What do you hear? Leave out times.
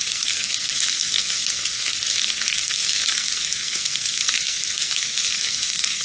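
Rain falling into a puddle: a steady, thin hiss of countless small drops striking water, dense with fine ticks.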